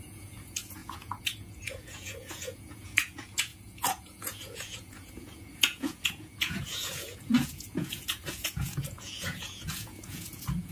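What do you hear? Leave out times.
Close-up eating sounds: wet chewing and lip smacks, with fingers squishing rice against a banana leaf.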